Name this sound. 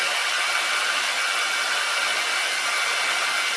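milling machine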